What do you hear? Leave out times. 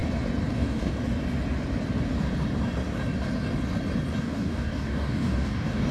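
Freight train cars rolling past close by: a loud, steady noise of steel wheels running on the rails.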